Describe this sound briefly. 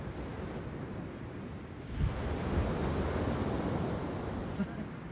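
Wind and surf with rustling and handling of tent fabric and camping gear, broken by several short swishes and bumps.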